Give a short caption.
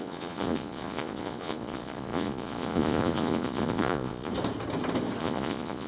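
Rain falling: an even hiss with many scattered sharp taps of drops.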